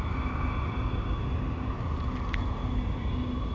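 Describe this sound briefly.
Steady low rumble of wind on the microphone over a steady low hum, most likely a bass boat's electric trolling motor.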